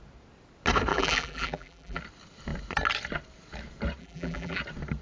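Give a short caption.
Tall grass, reeds and brush swishing and scraping against a player and his body-mounted camera as he pushes through on foot, in irregular rustles.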